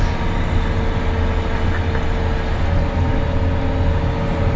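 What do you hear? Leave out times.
John Deere 9R 490 articulated tractor's engine running steadily, heard inside the cab: an even low drone with a steady whine above it.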